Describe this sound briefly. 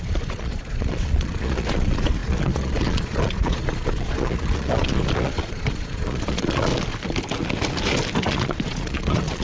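Mountain bike descending a rocky singletrack: tyres rolling and crunching over stones, with a constant clatter of short rattles and knocks from the bike over a low rumble.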